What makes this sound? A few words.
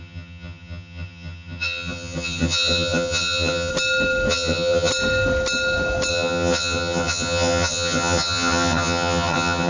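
steam train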